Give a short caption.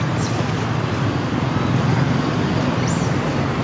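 Steady outdoor background noise with a low hum like distant traffic.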